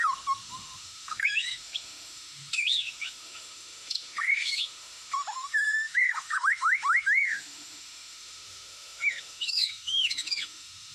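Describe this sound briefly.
White-rumped shama (murai batu) singing loud and varied: quick runs of clear whistled notes that slide up and down, delivered in bursts with short pauses between them.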